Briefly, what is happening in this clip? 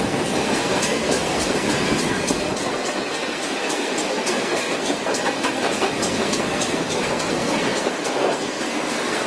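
A freight train's covered hoppers and tank cars rolling past at close range: a steady rumble of steel wheels on rail with a continuous rapid clickety-clack from the wheels.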